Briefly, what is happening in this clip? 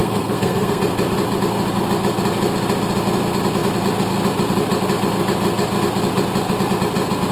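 Freshly rebuilt Yamaha YZ125 single-cylinder two-stroke dirt bike engine catching on the kick start and running steadily at idle.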